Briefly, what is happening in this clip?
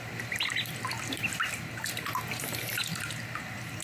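Five-day-old ducklings swimming and dabbling in shallow water in a plastic tub: many small splashes and drips, with a few short faint peeps.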